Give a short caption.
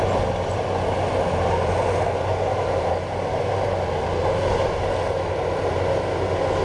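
Shantui crawler bulldozer's diesel engine running steadily under load as the machine pushes a pile of stone and soil with its blade.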